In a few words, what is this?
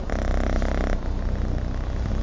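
cat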